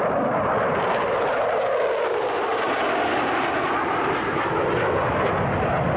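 Loud jet roar of two Mitsubishi F-2 fighters flying over in a pair, each powered by a single F110 afterburning turbofan. The roar dips in pitch about one and a half seconds in as they pass.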